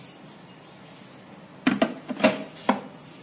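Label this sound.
mixer grinder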